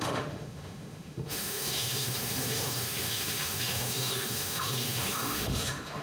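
Kitchen faucet turned on about a second in, water running onto a bunch of bora (long beans) being rinsed in a stainless-steel sink for about four and a half seconds, then shut off. A couple of short knocks near the end, the last with a brief ring.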